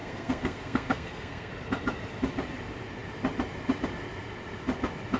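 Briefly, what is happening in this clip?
Japanese Railroad (JR) commuter train passing by. Its wheels click over the rail joints in quick pairs, truck after truck, over a steady rumble and hum.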